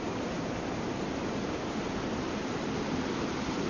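Whitewater rapids of a river rushing steadily, a dense even roar of churning water.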